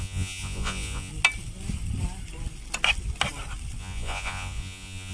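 Fried rice being stirred and scraped around a metal pot with a plastic rice paddle as it fries, with a few sharp knocks of the paddle against the pot, the loudest about one and a half and three seconds in.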